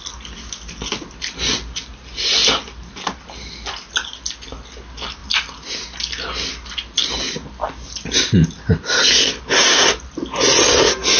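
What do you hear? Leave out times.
Metal chopsticks stirring and lifting instant ramyun noodles in a paper cup, with faint clicks and soft noises.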